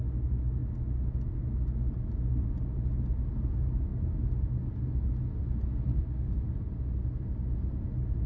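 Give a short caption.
A car cruising at motorway speed, heard from inside the cabin: a steady, low rumble of engine and tyre noise.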